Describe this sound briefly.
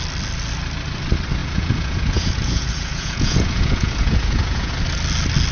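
A boat engine running steadily while trolling, a low rumble.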